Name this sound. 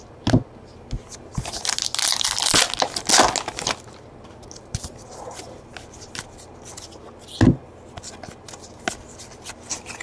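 card pack wrapper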